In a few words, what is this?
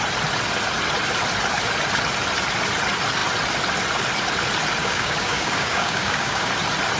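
noise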